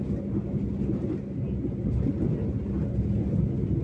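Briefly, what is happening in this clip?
Passenger train running.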